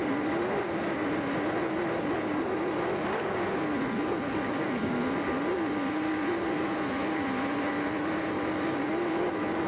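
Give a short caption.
Electric motor and propeller of a foam RC plane in flight, heard from the camera on board: a steady drone whose pitch wavers up and down.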